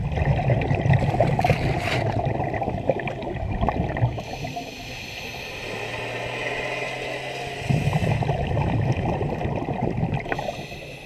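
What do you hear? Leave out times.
Scuba diver breathing through a regulator underwater: a hissing inhalation.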